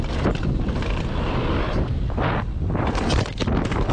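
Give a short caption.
Wind rushing over an action camera's microphone as a mountain bike speeds down a dirt trail, with the bike rattling and knocking over the rough ground.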